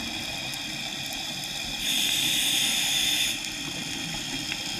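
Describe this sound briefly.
Scuba diver breathing through a regulator underwater.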